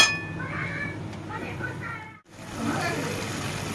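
A metal spatula clinks once against a metal wok at the very start, a short bright ring, then keeps stirring and scraping through the simmering fish and potato curry. The sound cuts out for a moment just past halfway.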